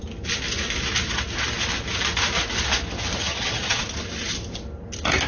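Scissors cutting through a sheet of aluminum foil, the foil crinkling and crackling as the blades work through it, with a louder crackle near the end.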